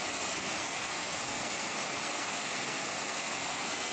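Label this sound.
waterfall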